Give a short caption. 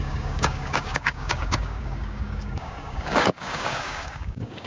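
Car tyres rolling over and crushing objects on asphalt: scattered sharp cracks and pops over a low tyre rumble.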